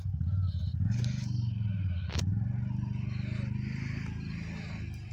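Can-Am Outlander 650 ATV's V-twin engine running as it is ridden, a steady low drone, with a sharp click about two seconds in.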